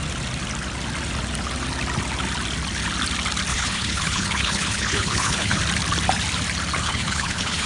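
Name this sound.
flowing water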